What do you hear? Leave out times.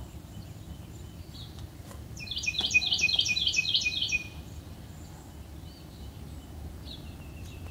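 Northern cardinal singing.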